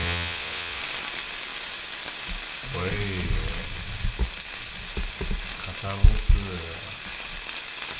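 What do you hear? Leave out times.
A slice of Sendai wagyu shoulder loin sizzling on a hot electric grill plate.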